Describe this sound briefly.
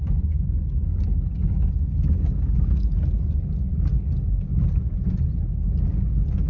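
Steady low rumble of a car driving over a rough dirt road, heard from inside the cabin, with scattered small knocks and rattles.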